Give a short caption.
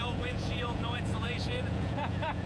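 Twin-turbocharged 572 cubic-inch Chrysler Hemi V8 idling steadily with a low rumble, heard from inside the stationary car's cabin under a man's laughing, excited talk.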